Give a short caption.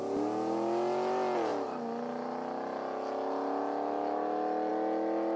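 Car engine accelerating hard.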